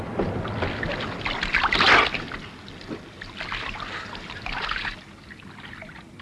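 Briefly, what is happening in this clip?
Water splashing as a man washes his face and head with his hands under a running tap, in irregular splashes.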